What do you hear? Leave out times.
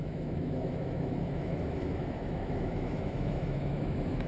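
Engine and road noise heard inside the cab of an older Chevrolet/GMC full-size truck moving slowly in traffic.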